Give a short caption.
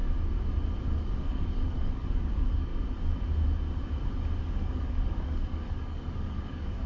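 Road and tyre noise inside the cabin of a Jaguar I-Pace electric car driving on a city street.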